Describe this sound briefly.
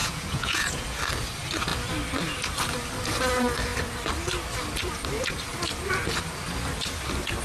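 Close-up mouth sounds of a person biting and chewing grilled crocodile meat.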